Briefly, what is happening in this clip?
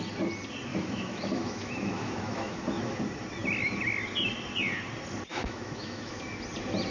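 Small birds chirping in the background, short high chirps scattered throughout, over a faint low hum of kitchen noise.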